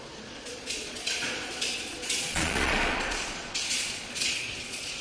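A large steel ball rolling across a gallery floor, with a string of sharp, echoing knocks about every half second and one heavy thud about two seconds in.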